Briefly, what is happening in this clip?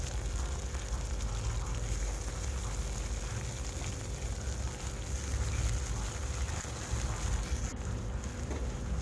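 Chopped green bell peppers frying in hot mustard oil in a kadhai: a steady sizzle.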